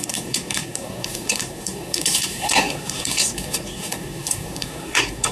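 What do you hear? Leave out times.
Metal fork tapping and clicking irregularly against a parchment-lined metal baking tray as raw cookie dough is pressed flat with the tines.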